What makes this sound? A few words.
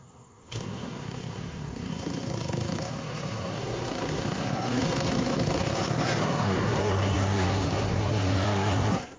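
lawn mower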